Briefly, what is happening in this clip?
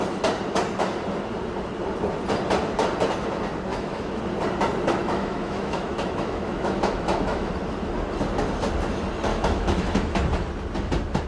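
O scale model trains rolling along two-rail track, a steady rumble of wheels and motors with irregular clicks as the wheels cross rail joints and switches.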